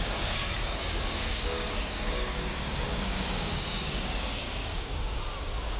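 A US Air Force C-17 Globemaster III's four turbofan jet engines, loud as the transport passes low overhead on final approach. A high whine sits over a heavy rumble, and a tone drops in pitch as the plane goes by.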